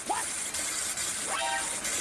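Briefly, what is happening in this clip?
Kitchen tap running steadily, its stream pouring onto leafy greens in a plastic colander in a sink. A few brief high-pitched chirps sound over the water.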